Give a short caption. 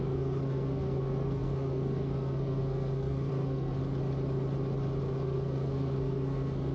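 Helicopter running, heard inside the cabin.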